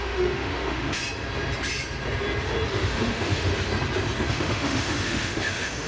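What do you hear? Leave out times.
Freight train rolling past close by: a steady loud rumble of cars and wheels on the rails, with a few sharp clacks from the wheels at rail joints.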